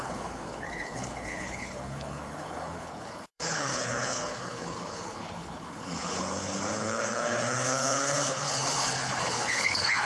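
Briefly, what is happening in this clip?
Car engines revving up and down through tight turns on cobblestones.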